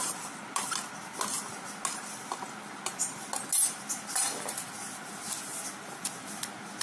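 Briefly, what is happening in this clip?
Sharp clinks and knocks as spices are tipped from a steel plate into a stone mortar.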